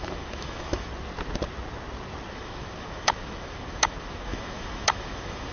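Computer mouse clicking: three sharp single clicks spaced about a second apart in the second half, with a few fainter ticks earlier, over a faint steady background hiss.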